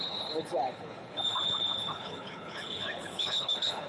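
Wrestling arena ambience with scattered shouts and calls from coaches and spectators, and steady high whistle tones carrying from across the hall. About three and a half seconds in comes a quick run of short whistle blasts: the referee stopping the action.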